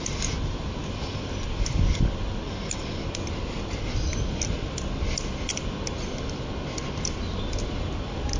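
Glidr Sahara clone balisong being flipped: irregular sharp clicks and clacks as the metal handles and blade swing and knock together.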